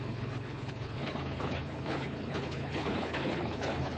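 Turbocharged rat rod engine running while driving, heard from inside the cab. Its low, even note changes about half a second in.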